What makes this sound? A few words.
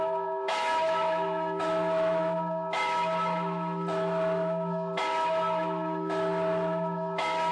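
church bell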